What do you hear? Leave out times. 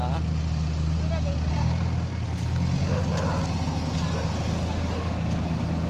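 A vehicle engine running steadily at a low hum, under the calls and shouts of people standing around.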